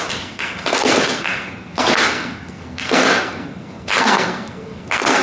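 Audience doing a soul clap: many hands clapping together in a slow, steady beat, about one clap a second. A voice calls out briefly near the end.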